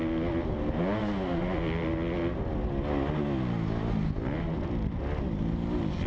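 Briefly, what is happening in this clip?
MX2-class motocross bike's engine, heard close up from an on-board camera, revving hard and dropping back over and over as the rider accelerates, shifts and rolls off around the track.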